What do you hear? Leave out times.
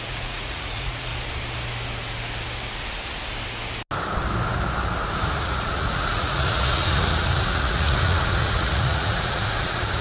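Heavy downpour: a dense, steady hiss of rain falling on leaves, paving and puddles.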